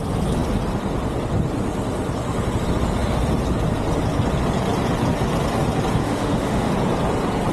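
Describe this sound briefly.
Motorcycle engine running at low speed, with road and wind noise, as it rides slowly along.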